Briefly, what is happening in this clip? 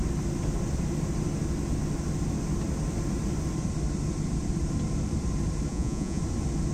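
Airliner cabin noise as the plane taxis: the engines run with a steady hum and a faint high whine, unchanging throughout.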